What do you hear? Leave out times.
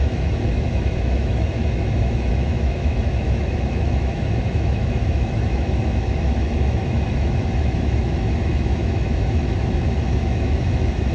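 Jet aircraft in flight: a steady drone of engines and rushing air.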